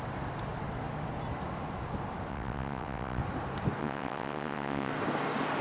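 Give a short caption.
A Southwest Boeing 737 on landing approach passes low overhead with a loud jet-engine rush that sweeps down and back up in pitch as it goes over.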